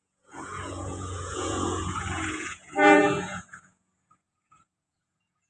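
Diesel-electric locomotive (CC 201 class) running, a low engine rumble under a steady high hiss, then one short horn blast about two and a half seconds in, the loudest sound, before the sound cuts off abruptly.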